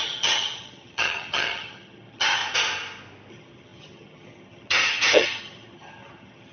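Sheet-metal clanks and knocks, mostly in quick pairs and each ringing briefly, from the stainless-steel hopper and drum of an insect-drying machine being handled. A low steady hum runs underneath.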